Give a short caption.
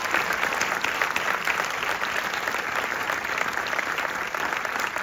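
Audience applauding, a dense steady clapping that swells up just after a spoken line and holds.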